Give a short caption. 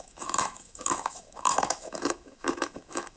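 A lump of Kursk chalk being bitten and chewed close to the microphone, crunching dry and breaking at once into small crunchy bits.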